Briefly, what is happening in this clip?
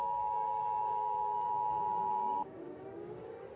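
Civil defense siren wailing, its pitch slowly rising and falling.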